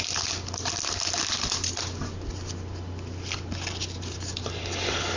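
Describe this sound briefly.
Clear plastic wrapper of a football trading-card pack crinkling and tearing as it is peeled open by hand.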